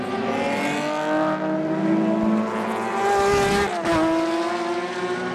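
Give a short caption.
Classic touring race cars passing at speed, several in turn, their engines climbing in pitch under acceleration and dropping back at gear shifts.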